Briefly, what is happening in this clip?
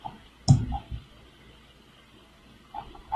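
A few faint clicks at a computer as code is run.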